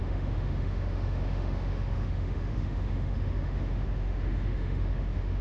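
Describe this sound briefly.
Heavy diesel machinery running steadily with a low, even hum.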